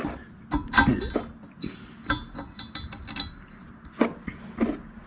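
Irregular light metallic clicks and clinks, about ten, as the vane ring assembly of a Garrett VNT 17/22 turbo is handled and seated into the turbine housing by hand.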